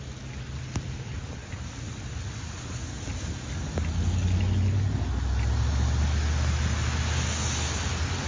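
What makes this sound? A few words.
wind noise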